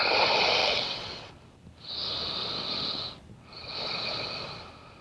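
A woman's slow, faint breaths: three breaths about a second long each, the first the loudest.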